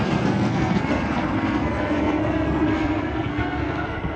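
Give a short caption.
GO Transit push-pull commuter train of bi-level coaches passing at about 65 km/h, pushed by two diesel locomotives (an MP54 and an MP40). It rumbles with wheels clattering on the rails.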